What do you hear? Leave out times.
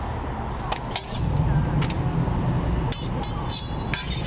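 Street food stall sounds.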